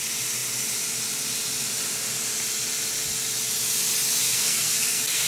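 Bacon strips sizzling on a preheated plancha griddle plate, a steady hiss that grows slightly louder.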